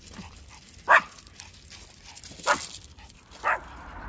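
Dog barking three times, short sharp barks with the first the loudest.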